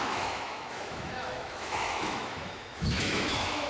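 Squash rally: the ball cracking off rackets and thudding against the court walls, each hit echoing in the hall. There are sharp hits near the start and about two seconds in, and a heavier thud about three seconds in.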